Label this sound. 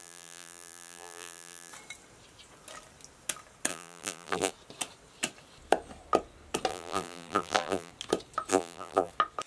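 mortar and pestle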